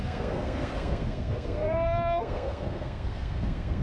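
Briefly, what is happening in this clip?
Wind buffeting the action camera's microphone over the rushing slide of a snowboard on snow during a fast downhill run.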